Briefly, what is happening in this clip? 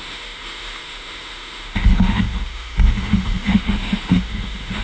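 Underwater sound through an action camera's waterproof housing beside a moving boat's bow: a quiet, muffled start.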